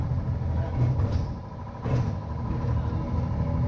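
Vintage streetcar rolling along street rails, heard from inside the open-windowed car: a steady low rumble of wheels and running gear with a steady thin tone, and a few clacks about one and two seconds in.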